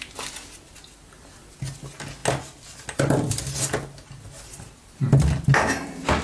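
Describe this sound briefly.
Plastic case of an HP laptop battery pack being pried open with a screwdriver: many small clicks, cracks and scrapes of plastic.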